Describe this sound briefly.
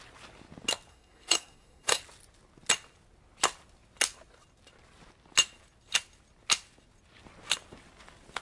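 Hatchet chopping into a felled spruce pole, about eleven sharp, cracking blows at irregular intervals, most likely limbing the branches off it.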